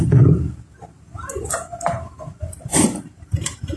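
Sticky glue-and-clay slime being mixed by hand, giving scattered soft clicks and squelches, with two louder thuds right at the start.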